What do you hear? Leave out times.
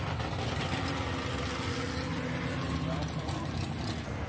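Race car V8 engine running steadily and loudly, without revving.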